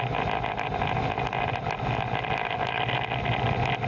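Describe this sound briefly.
Piper PA-18 Super Cub floatplane's piston engine and propeller droning steadily in cruise, heard from outside the cabin with air rushing past the microphone.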